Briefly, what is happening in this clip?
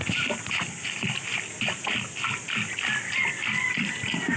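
Water glugging out of the neck of a large plastic jug as it is poured onto the soil at the base of a sapling, in a quick run of gulps, with footsteps and small knocks around it.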